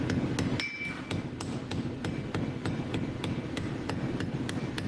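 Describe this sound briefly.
Blacksmith's hammer striking hot iron on an anvil in a fast, even run of blows, each with a short metallic ring. A steady rushing noise runs underneath, and a few abrupt breaks interrupt the hammering.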